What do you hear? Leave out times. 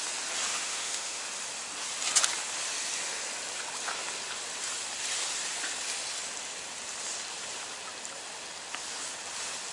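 A frying pan of crêpes in orange syrup sizzling steadily over a campfire. A spatula and fork give a few light clicks and scrapes as the crêpes are lifted onto a plate.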